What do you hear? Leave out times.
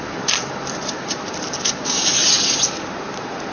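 Napa cabbage kimchi being torn lengthwise by hand close to the microphone.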